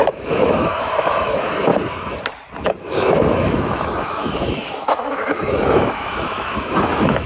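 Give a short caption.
Skateboard rolling on park concrete on 53 mm Powell Peralta Dragon urethane wheels and Independent Stage 4 trucks: a steady rolling rumble broken several times by sharp clacks of the board hitting the ground.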